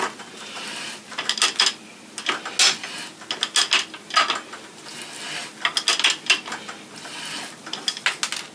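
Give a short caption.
Ridgid OO-R ratcheting hand pipe threader cutting threads on black iron pipe.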